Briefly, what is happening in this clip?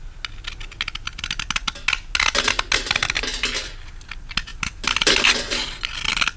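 Utility-knife blade cutting into a brittle bar, with crisp crackling and scraping as it crumbles.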